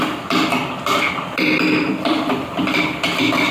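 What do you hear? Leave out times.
Electric mixer grinder with a steel jar running steadily as it grinds mango and mint into chutney.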